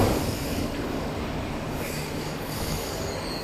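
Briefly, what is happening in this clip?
Freight train of autorack cars rolling past on a curve.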